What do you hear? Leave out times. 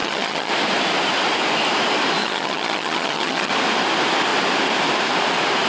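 Swollen river in flood rushing past, a steady, unbroken noise of fast, turbulent brown water breaking over rapids.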